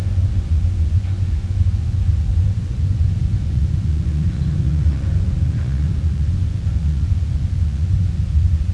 rooftop wires, Riga
sounds of long wires stretched across rooftops. recorded with contact mics